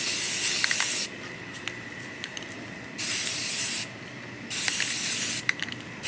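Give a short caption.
Aerosol spray-paint can spraying in six short bursts of hiss.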